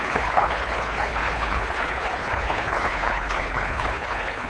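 Studio audience applauding: dense, steady clapping from a large seated crowd.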